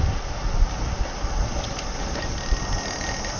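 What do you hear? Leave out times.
Wind and road rumble on the microphone of a moving road bike.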